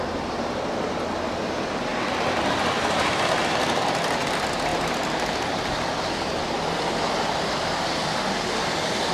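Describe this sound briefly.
Model trains running on a raised layout, led by a scale Caledonian Railway Cardean-class 4-6-0 locomotive with its carriages. The wheels on the rails make a steady rolling rumble and clatter.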